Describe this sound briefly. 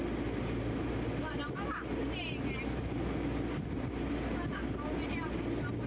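Converted pickup truck's engine running steadily, with road and wind noise, heard from the open rear passenger bed; the engine note shifts slightly as it takes the curves.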